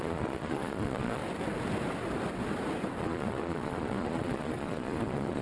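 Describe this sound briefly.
Steady rushing of wind and airflow over the microphone of a camera mounted on a flying Easy Star II RC model plane.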